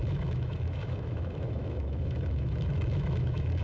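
Eyjafjallajökull's ash eruption as a steady, deep rumble, with faint scattered crackles over it.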